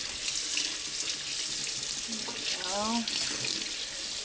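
Kitchen faucet running steadily into a stainless steel sink, the stream splashing over a whole raw chicken as it is rinsed and turned under the water.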